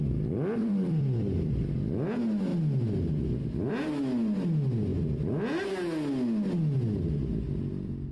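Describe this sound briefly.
2019 Kawasaki ZX-6R's inline-four engine revved at a standstill through a Yoshimura Alpha T slip-on exhaust with link pipe on the stock headers: about six throttle blips, each rising in pitch and falling back toward idle.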